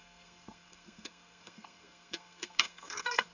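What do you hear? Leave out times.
Scattered light clicks and taps from desoldering work on a circuit board.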